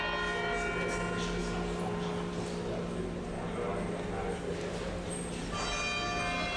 Parque do Bom Jesus, Portugal - Church bells playing - Church Bells Playing
Bells playing recorded inside the church of Bom Jesus de Braga Sanctuary, with people moving and whispering/talking. Recorded with a SD mixpre6 and a AT BP4025 XY stereo microphone.